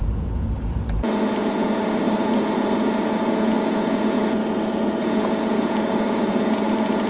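V10 TDI diesel engine idling: a steady hum with hiss. About a second in, the deep low rumble drops out abruptly and only the higher hum and hiss remain.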